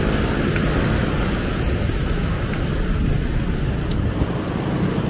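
Steady rumble of road traffic on a busy city avenue, cars driving past close by.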